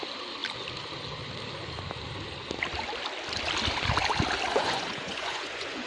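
Shallow river water sloshing and splashing as hands work a fish under the surface, getting louder and busier about two and a half seconds in.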